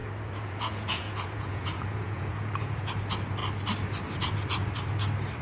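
Small puppy panting in short, quick, irregular breaths for a few seconds while it wrestles a stuffed toy, over a low steady hum.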